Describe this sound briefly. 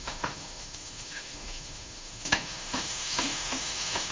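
Finely chopped onion sizzling in hot peanut oil in a steel kadhai as it goes into the pan, with hing and cumin already in the oil.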